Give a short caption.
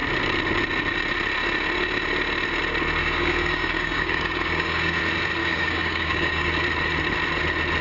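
Caged racing kart's small engine running at racing speed, heard on board as a steady drone that barely changes through the corners.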